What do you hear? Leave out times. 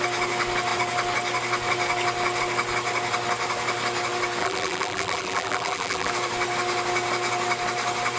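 Rebuilt Audi S4 V6, bored and stroked to nearly 3 litres, being run in on a Simtester engine stand with its valve covers off. It gives a steady mechanical hum with a fast, even clatter from the exposed camshafts and valvetrain.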